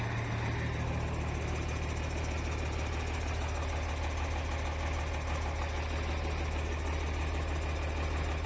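Mercedes-Benz OM 366 inline-six diesel in a Scania truck, running steadily at idle with an even low hum.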